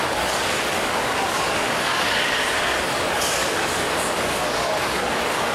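Steady, loud background din of a crowded indoor show arena: a constant rushing noise with no break or change, under the faint murmur of the crowd in the stands.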